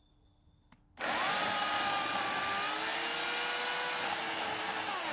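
Portland 14-inch electric chainsaw with a 9-amp motor, starting about a second in and running loudly for about four seconds with a steady motor whine over the chain's hiss. Its pitch falls as it winds down near the end.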